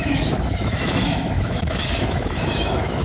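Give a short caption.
CSX double-stack container freight train rolling past at a steady pace, its wheels clacking over the rail joints in a continuous rumble. A grade-crossing bell rings in an even, repeating rhythm.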